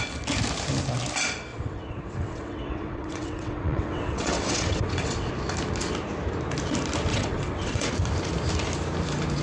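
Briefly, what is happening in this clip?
Mild-steel shoe-rack pipes clinking and knocking against each other as they are handled in their plastic wrapping, with plastic crinkling and scissors cutting the wrap.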